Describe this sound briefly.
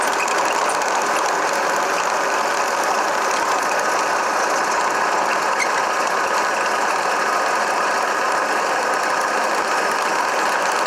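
Radio-controlled car driving on a dirt track, heard from a camera mounted on it: a steady, loud mechanical whir and rattle of its drivetrain gears.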